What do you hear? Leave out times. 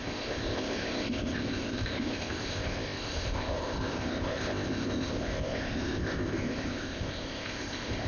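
Freight cars of a mixed manifest train (tank cars, boxcars and covered hoppers) rolling past at close range: a steady run of steel wheels on rail.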